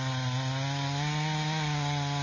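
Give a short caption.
Chainsaw revved in a few quick blips.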